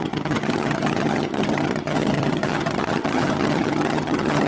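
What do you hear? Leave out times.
Aerial fireworks display: a continuous barrage of bangs and crackling shell bursts.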